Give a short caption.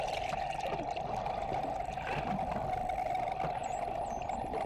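Underwater recording dominated by the steady hum of a boat's engine and propeller carried through the water.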